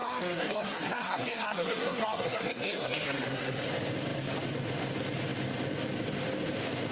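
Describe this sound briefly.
Potato washing-and-peeling machine running with a batch of potatoes and water in its drum: a loud, steady motor hum with the load churning inside.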